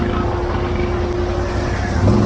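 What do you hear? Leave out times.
ATV engine running at low revs with a steady whine over it.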